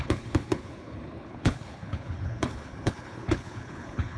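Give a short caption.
Fireworks display: aerial shells bursting in a string of about nine sharp bangs, some close together, over a continuous low rumble.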